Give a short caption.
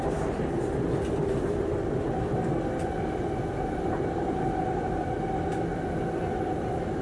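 Singapore MRT train running, heard from inside the car: a steady rumble of wheels on track under a constant motor hum.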